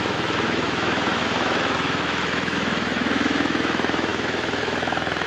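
A steady engine drone with a low, rapidly pulsing hum that swells briefly around the middle.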